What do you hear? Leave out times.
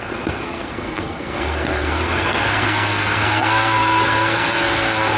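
Three sharp knocks.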